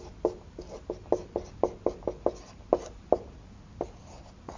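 Marker pen writing on a whiteboard: a quick run of short strokes and taps, about four a second, thinning out to two last taps near the end.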